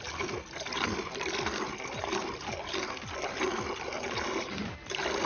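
Goat being milked by hand: jets of milk squirting into a plastic bucket in a quick, steady rhythm.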